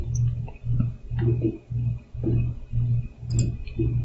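A few faint computer-mouse clicks over a low hum, close to silence.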